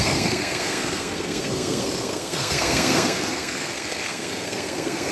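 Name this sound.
ocean waves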